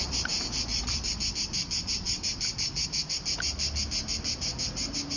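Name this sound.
insect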